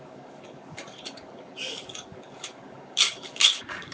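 Plastic toy cookware and toy food clattering: scattered light clicks and knocks, then three louder clatters in the last second and a half.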